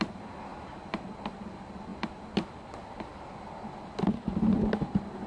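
A handful of irregular light knocks and clicks, bunched more tightly about four to five seconds in, over a steady low hum.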